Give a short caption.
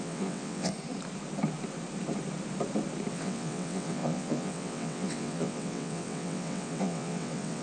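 Light rain falling on a pond: a steady hiss of rainfall with individual drops pattering and ticking at irregular moments.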